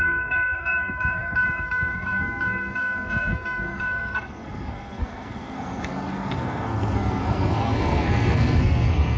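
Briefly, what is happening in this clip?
Railroad crossing bell ringing in a steady pulse while the last tank cars of a freight train clatter away over the crossing.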